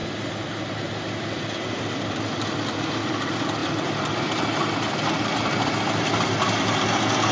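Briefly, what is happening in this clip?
Yanmar YH850 rice combine harvester's diesel engine running steadily under load as it cuts and threshes rice, with the clatter and whir of the cutter and threshing gear.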